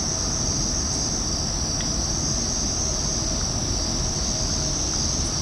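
Steady high-pitched insect chorus, an unbroken trill that keeps going without a pause.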